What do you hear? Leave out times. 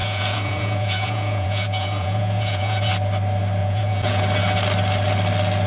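Bandsaw running with a steady hum while its blade slowly cuts thin grooves into a small wooden block, with light scraping and ticking from the cut.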